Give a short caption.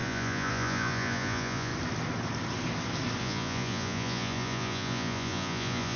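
HAAS VM-3HE vertical machining center milling a metal block under flood coolant: a steady rush of coolant spray and spindle noise.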